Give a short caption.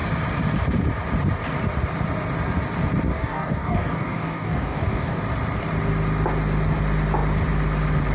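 Boom truck's diesel engine running with a steady drone that rises and drops back several times as the truck-mounted crane hoists a tile pallet in its slings.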